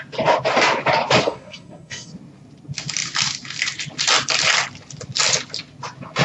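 Trading card pack wrappers crinkling and tearing as hockey packs are handled and opened, in short bursts with a lull of about a second around one and a half seconds in.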